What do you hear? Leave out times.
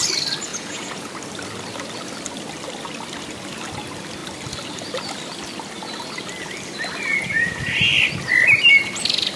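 Eurasian blackbird singing.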